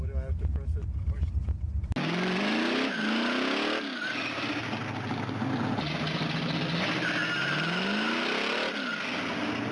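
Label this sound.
car engine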